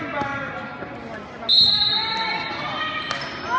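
A referee's whistle gives one sharp, steady high blast of just under a second, about one and a half seconds in, over voices echoing in a gym hall. A basketball bounces on the hardwood court.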